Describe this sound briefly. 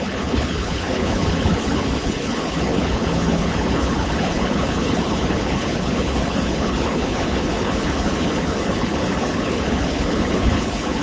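Shallow stream rushing over rocks in small rapids: a steady, even rush with a low rumble underneath.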